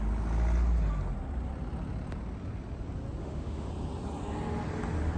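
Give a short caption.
Street traffic in a town square: a car engine running close by.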